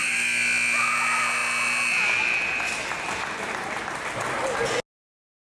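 Ice rink scoreboard buzzer sounding one steady, high tone for about two seconds, over general rink noise and voices; all sound cuts off suddenly about four and a half seconds in.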